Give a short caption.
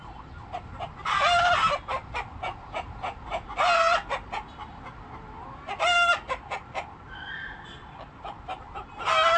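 Chickens clucking.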